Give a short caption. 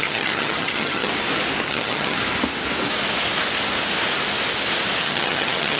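Steady rattling din of a bell pepper packing line running: conveyors, roller sorters and a shaker bed.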